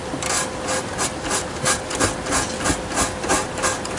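Fingertip rubbing back and forth over a scale model's panelled surface, scrubbing off a wash, in quick strokes about three a second.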